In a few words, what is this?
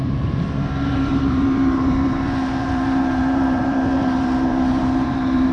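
outboard motor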